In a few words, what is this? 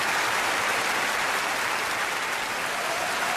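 applause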